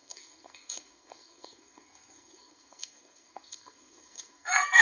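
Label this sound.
rooster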